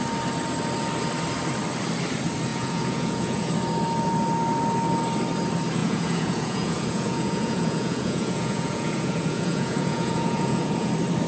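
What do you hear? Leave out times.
Helicopter turbine engine and main rotor running, heard loud from inside the cabin: a steady whine over dense rotor noise.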